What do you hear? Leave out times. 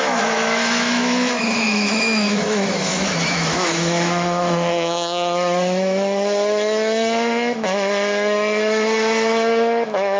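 Rally car engines revving hard and shifting through the gears as cars take the bends of a tarmac stage, the pitch climbing and dropping with each change.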